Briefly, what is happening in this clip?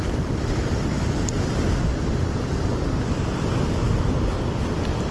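Heavy surf breaking on rocks, a continuous wash of crashing waves with wind rumbling on the microphone.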